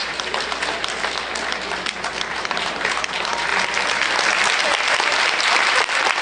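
Audience applauding, growing a little louder about halfway through.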